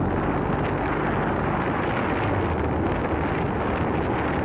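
Heavy wind noise on the microphone of a motorcycle under way, with the engine running steadily underneath.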